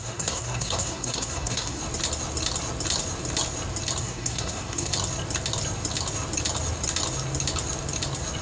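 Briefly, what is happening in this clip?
Elna Junior toy sewing machine, hand-cranked, stitching through fabric: its needle mechanism clicks in a quick, even rhythm.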